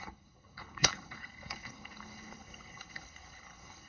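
A sharp click from a Sony WM-FX45 Walkman's control button about a second in. It is followed by the faint steady whirr of the Walkman's tape transport motor running with no cassette loaded, now turning on a new rubber drive belt.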